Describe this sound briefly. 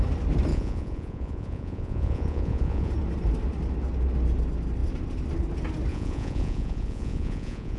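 Bristol RELH6L coach's rear-mounted Leyland O.680 six-cylinder diesel engine running under way, heard from inside the saloon as a steady rumble.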